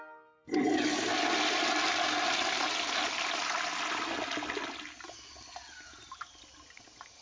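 Toilet flushing: a sudden loud rush of water about half a second in that fades over several seconds into quieter gurgling.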